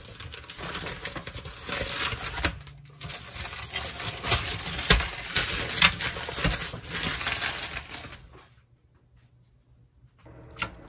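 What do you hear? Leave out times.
Plastic wrapping crinkling and tearing as a new plastic cutting board is unwrapped, with clicks and knocks of things being handled on a kitchen counter.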